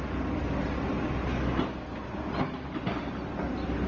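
Stroller wheels rolling over rough asphalt: a steady low rumble with a few sharp clacks and rattles from the frame.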